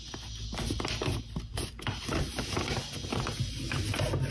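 Sheet of 80 gsm origami paper rustling and crackling as it is handled and folded into a new crease, a scatter of faint, short, sharp crinkles.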